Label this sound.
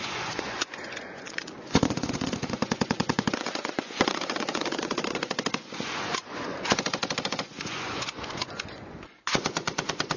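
machine gun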